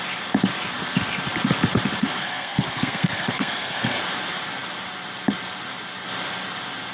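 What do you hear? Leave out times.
Fingers tapping on an iPad's touchscreen.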